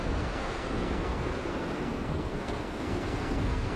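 Small waves breaking and washing over boulders and a shingle beach, a steady rush of surf, with wind buffeting the microphone as a low rumble.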